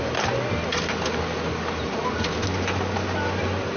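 Metal tongs clinking against a metal pan: a few sharp clinks over a steady low hum.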